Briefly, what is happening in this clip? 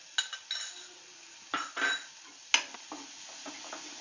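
A metal spoon scraping and clicking against a metal kadai as chopped onion and garlic are stirred into hot butter and ghee, over a faint steady sizzle of frying.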